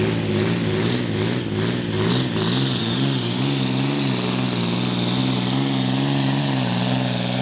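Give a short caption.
A John Deere pulling tractor's diesel engine runs at full throttle under heavy load as it drags a weight-transfer sled.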